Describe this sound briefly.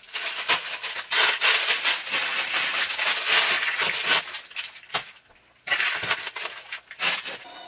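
Plastic food packets crinkling and rustling as they are handled and moved around on pantry shelves, in uneven bursts with occasional knocks of boxes and tins being set down.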